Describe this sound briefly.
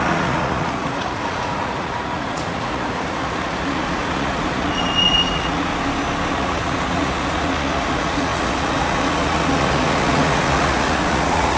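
Steady street traffic noise with vehicle engines running.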